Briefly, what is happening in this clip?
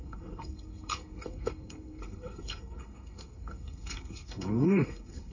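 Close-up chewing and biting of air-fried round scad (galunggong) with rice, eaten by hand: small crunches and wet mouth clicks throughout.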